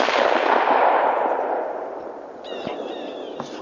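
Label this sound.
rifle shot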